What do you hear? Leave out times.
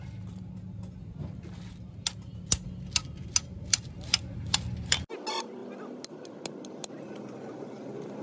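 Hand hammer striking a steel differential bearing housing and its bearing cup from a Fiat 480 tractor.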